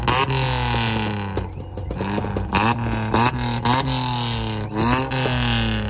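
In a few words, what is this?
engine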